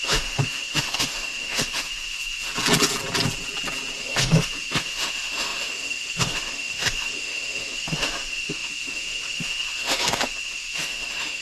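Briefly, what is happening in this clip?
Footsteps crunching irregularly on dry leaves and stones of a jungle trail, with a few louder crunches, over a steady high-pitched insect drone.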